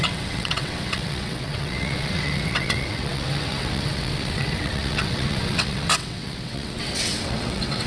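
Scattered light metallic clicks and taps of bolts against a steel suspension hanger bracket as they are handled by hand, over a steady low shop hum. There is a short scraping rush about three-quarters of the way through.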